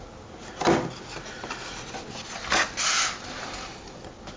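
Handling noise of a paper insert card being slid up out of a cardboard box: a single soft knock about a second in, then a short scraping rustle of card rubbing against cardboard about three seconds in.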